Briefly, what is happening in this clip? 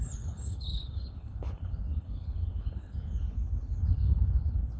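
Outdoor ambience: birds chirping now and then over a low steady rumble.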